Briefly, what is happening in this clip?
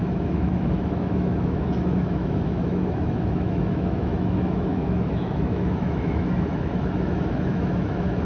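A steady machine drone with a constant low hum, unbroken throughout.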